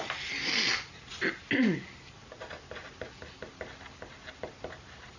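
A ballpoint pen writing on notebook paper, a run of faint small scratches and taps. Just before the writing starts, about one and a half seconds in, a short breathy vocal sound drops in pitch.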